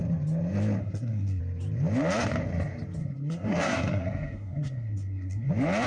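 Car engine being revved in several short throttle blips, each rising and falling in pitch, over a steady idle.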